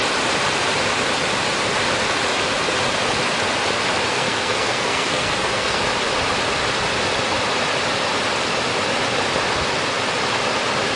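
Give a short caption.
Water rushing steadily through a stone-lined channel, a constant hiss with no breaks.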